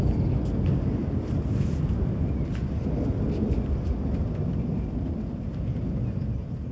Sound effects > Natural elements and explosions
Summer Storm in Sicilian Countryside
nature, wind, sicilia, thunder, field-recording, storm, birds